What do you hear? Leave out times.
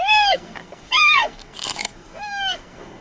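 Giant panda chewing bamboo, with crisp crunches and snaps as the stalks and leaves are bitten.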